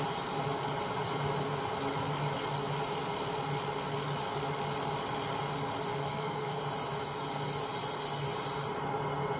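Fiber laser marker deep-engraving an aluminum block: a steady, loud hissing crackle of the beam ablating the metal over a steady machine hum. The high hiss stops about nine seconds in, leaving the hum.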